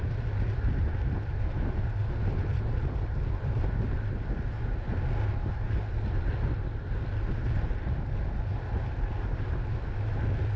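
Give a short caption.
Steady wind buffeting the microphone of a camera on a racing bicycle moving at race speed, a loud low rumble with rushing noise above it.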